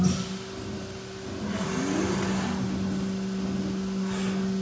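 Haas UMC 750 SS five-axis CNC mill running a program: the spindle comes up to speed at the start and then holds a steady whine. There are two short spells of hissing spray and a brief gliding servo whine about two seconds in.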